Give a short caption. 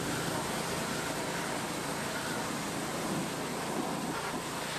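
Pressure washer running, its motor giving a steady hum.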